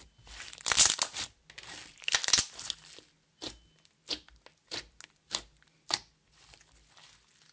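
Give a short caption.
Metallic green slime, clear slime with makeup and glitter mixed in, being kneaded, pressed and squeezed by hand. It gives rapid clicks and crackles in irregular bursts.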